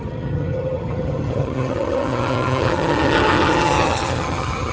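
Racing superbike engines at high revs passing at speed. The engine note builds to its loudest about three and a half seconds in, then falls in pitch and fades as they go by.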